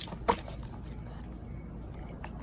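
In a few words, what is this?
water splashing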